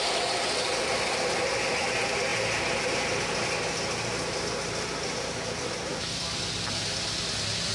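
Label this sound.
model steam train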